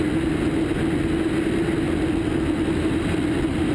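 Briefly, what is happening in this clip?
A Cessna 152's four-cylinder piston engine and propeller running at a steady cruise power in flight, a constant drone mixed with the rush of airflow over a camera mounted outside under the wing.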